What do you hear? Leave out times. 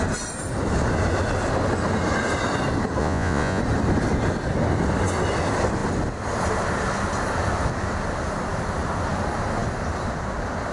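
Double-stack intermodal freight train of well cars rolling past close by.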